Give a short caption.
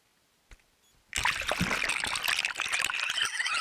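A GoPro in its waterproof housing being reeled up through the water and lifted out.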